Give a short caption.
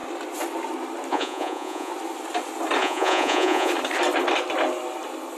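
JCB 3DX backhoe loader's diesel engine running steadily while the backhoe bucket digs and scrapes through stony soil.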